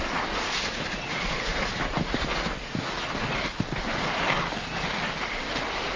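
Skis sliding over packed snow, a steady rushing hiss, mixed with wind on the microphone from moving downhill.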